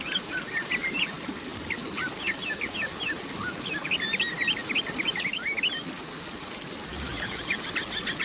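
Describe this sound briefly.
Waterfall water running steadily.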